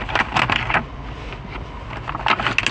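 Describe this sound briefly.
Clear plastic blister packaging and its paper card being handled and opened: irregular crinkling and sharp plastic clicks in several short bouts, over a faint steady low hum.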